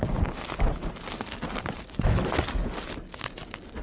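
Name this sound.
gym chalk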